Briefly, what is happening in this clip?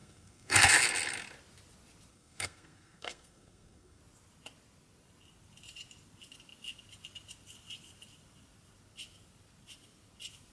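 RC buggy differential gears turned by hand in their plastic housing.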